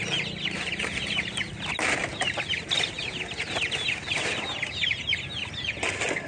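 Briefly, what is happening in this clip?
Wild chickens (red junglefowl) clucking.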